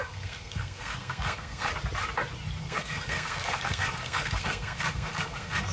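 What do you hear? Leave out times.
Vegetables frying in a pan over a wood fire: steady crackling and sizzling with many scattered clicks, over a low rumble.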